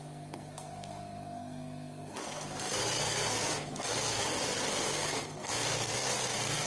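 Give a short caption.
Industrial sewing machine running fast in free-motion embroidery, starting and stopping: a run of stitching, a pause, a string of short bursts.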